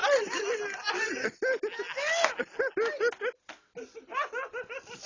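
Men laughing and talking over each other, the laughter coming as runs of quick, short repeated syllables in the second half.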